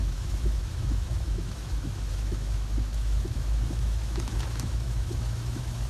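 Car cabin noise while driving on a rain-soaked road: a steady low rumble of engine and tyres on wet tarmac, with an even hiss of heavy rain on the car.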